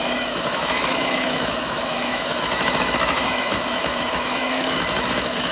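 Moulinex electric hand mixer running steadily, a continuous motor whir as its twin beaters whip pear cream into whipped cream.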